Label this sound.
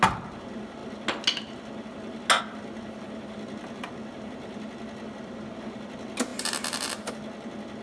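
hammer, welder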